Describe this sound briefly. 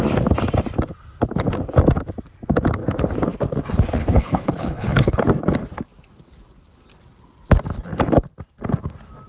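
Phone microphone being handled, with fingers and shirt fabric rubbing and scraping right on it.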